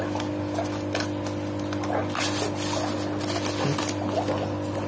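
Scissors snipping through a cardboard package, with cardboard and plastic packaging scraping and rustling in the hands and one louder tear or scrape about two and a half seconds in. A steady low hum runs underneath.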